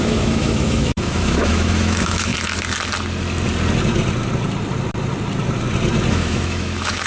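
A car's engine running slowly under clusters of crackling and snapping as its tyre rolls over and crushes vegetables laid on concrete: one cluster about one and a half to two and a half seconds in, and another near the end as the tyre crushes a row of green chillies. The sound cuts off sharply for an instant a little over half a second in.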